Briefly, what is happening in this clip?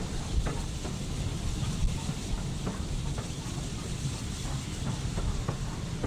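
Steam train hauled by BR Standard Class 2 2-6-0 locomotive 78022 running along a station platform: a steady steam hiss over the low rumble of the train, with light clicks of the wheels over the rail joints.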